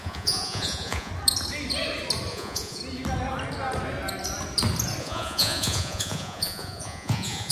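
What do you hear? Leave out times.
Basketball game in a large, echoing gym: a ball bouncing on the hardwood floor amid the shouts and chatter of players and spectators.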